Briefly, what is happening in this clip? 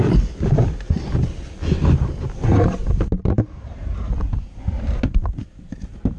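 Muffled, unclear voices mixed with irregular knocks, clicks and rustling, as of a camera handled close to the microphone.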